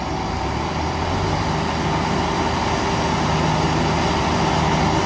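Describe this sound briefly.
Two diesel farm tractors, a Sonalika 750 and a New Holland 3630, revving up and working against each other in a tractor tug-of-war.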